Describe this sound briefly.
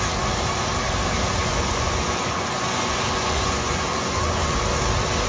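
Steady hiss of water spraying from a hose nozzle onto a gold recovery machine's hopper screen, washing sand down into it, over a faint steady hum from the machine's water system.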